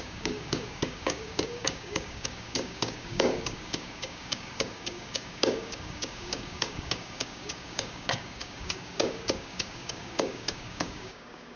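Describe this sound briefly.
Hand-pressed plunger vegetable chopper pushed down again and again to chop sliced red onion.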